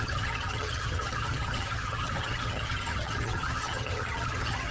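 Hot-spring water pouring steadily into a bath, a continuous trickling splash, with a steady low hum underneath.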